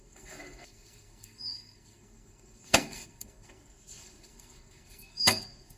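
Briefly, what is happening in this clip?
Cooking at a wood-fired clay chulha: a low steady rumble with scattered small clicks and two loud sharp knocks.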